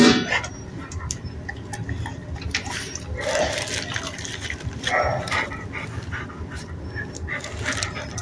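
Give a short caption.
Scattered clicks and knocks from a dog moving about a kennel and nosing the floor for a treat.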